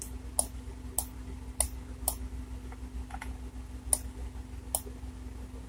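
Computer mouse button clicking faintly, about eight sharp clicks at irregular intervals.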